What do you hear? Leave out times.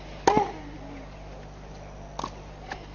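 A tennis rally on a grass court: a string of sharp racket-on-ball strikes and ball bounces, about eight in all.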